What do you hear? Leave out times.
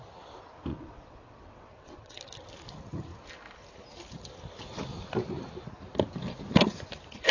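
Cordless drill-driver backing out rusted deck screws.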